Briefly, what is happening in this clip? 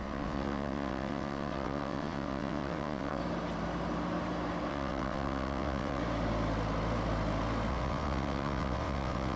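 JCB backhoe loader's diesel engine working, revving up and dropping back several times as it scoops and carries gravel.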